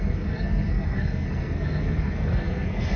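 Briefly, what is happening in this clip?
Union Pacific diesel-electric locomotive 697 running with a steady low engine rumble as it creeps toward the crossing.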